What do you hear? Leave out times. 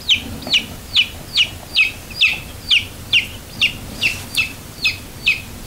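Baby showgirl silkie chick peeping.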